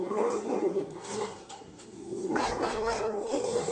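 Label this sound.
dog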